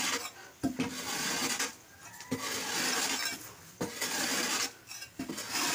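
A long-handled wooden tool scraping and sweeping across an earthen floor strewn with loose material, in repeated rasping strokes. A few sharp knocks come in the first half.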